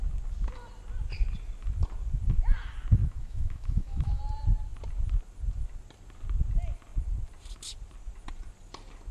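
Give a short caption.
Outdoor tennis-court ambience: indistinct distant voices over a low, uneven rumble, with scattered sharp knocks of tennis balls bouncing or being struck.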